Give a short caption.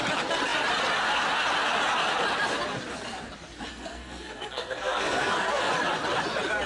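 A group of people laughing and snickering.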